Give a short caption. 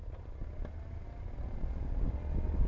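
BMW R1150GS boxer-twin motorcycle engine running under way, with wind on the helmet-mounted microphone.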